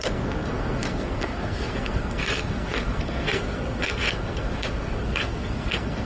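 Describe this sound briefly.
Chewing a Violet Crumble, a chocolate-coated honeycomb bar: irregular sharp crunches as the brittle honeycomb breaks between the teeth.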